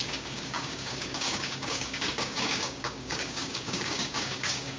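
Ferrets playing on a rumpled sheet and ribbed tubing: a busy run of rustles and scuffles with quick clucking dooks, densest in the middle. A steady low hum runs underneath.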